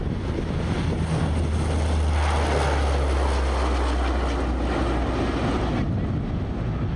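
Lockheed C-130H Hercules' four Allison T56 turboprops making a low pass with the propellers droning deeply. The sound swells to its loudest about two and a half to three and a half seconds in as the aircraft goes by, then eases off.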